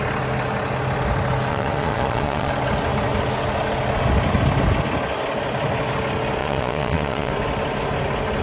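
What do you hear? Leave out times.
Emissions-deleted Cummins ISX inline-six diesel of a Kenworth T800 idling steadily, with a couple of brief swells in loudness late on.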